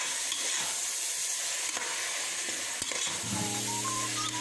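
Chopped onions and tomatoes sizzling as they fry in an open pressure cooker while being stirred, with a steady frying hiss and the spoon knocking against the pot now and then.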